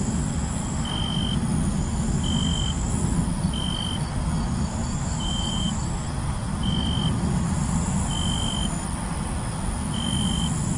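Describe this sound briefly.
Insects chirping over a steady low rumble, like an outdoor night ambience.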